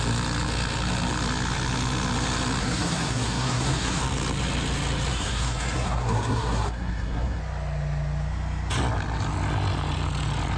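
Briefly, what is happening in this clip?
High-pressure drain jetter running steadily, its water jet hissing as it blasts into a stormwater pipe to cut out blocking tree roots.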